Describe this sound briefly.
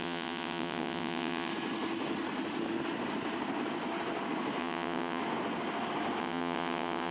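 Eurocopter AS350 B2 helicopter's Turbomeca Arriel turboshaft running on the ground with the main rotor turning slowly.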